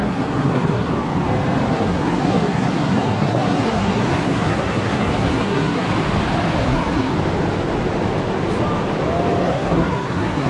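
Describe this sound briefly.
Small waterfall cascading down a rock channel, a steady rush of water.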